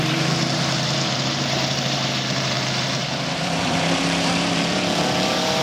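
Engines and propellers of radio-controlled 3D aerobatic model planes in flight, a steady drone whose pitch rises near the end.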